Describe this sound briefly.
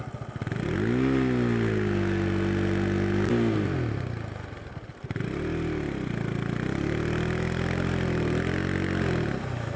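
Husqvarna Svartpilen 401's single-cylinder engine pulling away under acceleration.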